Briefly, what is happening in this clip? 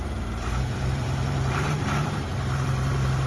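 Ford Cargo 0813 truck's diesel engine running close by, its speed rising and falling several times as the truck moves off.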